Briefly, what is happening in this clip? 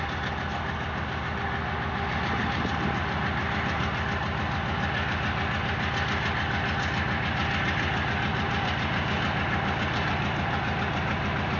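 GE C36-7i diesel-electric locomotive's 16-cylinder diesel engine working under load as it pulls a freight train away, a steady low pulsing throb that grows gradually louder as the locomotive draws nearer.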